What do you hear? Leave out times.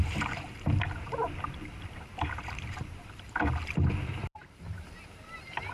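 Choppy water slapping against a canoe's hull in irregular knocks and splashes, over a steady wash of water.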